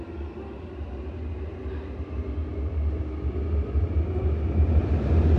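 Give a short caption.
Inside a London Underground 1996 Tube Stock carriage, the train accelerating.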